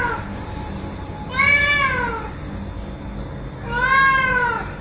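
Domestic cat meowing at a closed door, three long meows about two seconds apart, each rising and then falling in pitch: the cat is crying to have the door opened.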